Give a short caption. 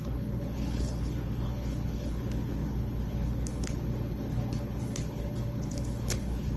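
Fresh parsley leaves being stripped off their stalks by hand: small, faint snaps and rustles at irregular moments over a steady low hum.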